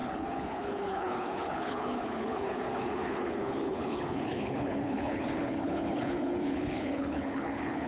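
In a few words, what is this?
race car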